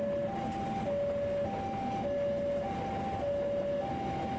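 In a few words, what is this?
level crossing alarm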